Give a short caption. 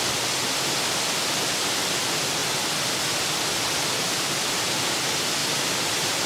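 Steady, even rushing of a waterfall falling into a pool.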